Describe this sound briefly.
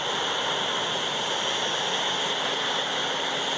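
Boeing 737's turbofan jet engines running at idle: a steady rushing noise with a high whine.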